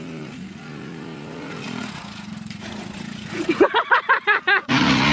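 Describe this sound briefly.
ATV engine running steadily, its pitch stepping down a couple of times.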